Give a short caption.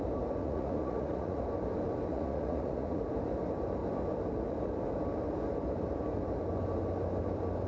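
Cabin noise of a CSA PS28 Cruiser light aircraft in flight: its Rotax 912 four-cylinder engine and propeller giving a loud, steady drone.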